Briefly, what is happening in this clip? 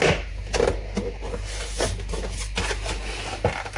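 Hard plastic housing parts of a Philips Senseo coffee machine being handled and pushed together: scattered light clicks and knocks.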